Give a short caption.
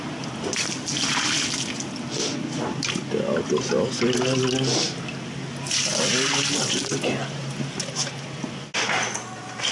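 Fresh water splashing in and out of an open camera water housing as it is rinsed and emptied into a plastic tub, in three short spells, with clicks and knocks from the housing being handled.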